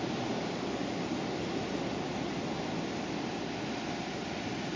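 Ocean surf breaking and washing up the beach in a steady rush, with wind blowing on the microphone.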